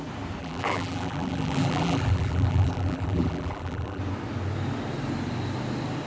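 A ping-pong ball struck once by a rubber paddle, a single sharp tap about half a second in, with a couple of much fainter taps later, over a steady low rumble.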